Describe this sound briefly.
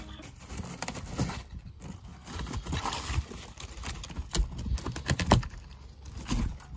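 Rotted plywood and debris being picked apart by hand: irregular crumbling, crackling and scraping with a few sharper knocks.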